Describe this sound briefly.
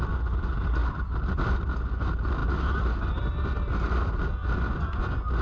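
Steady wind and road noise of a vehicle underway, over a deep, constant engine drone.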